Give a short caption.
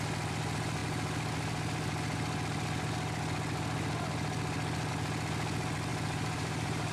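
Single-cylinder stationary diesel engine running steadily, the engine that powers the sawmill's band saw.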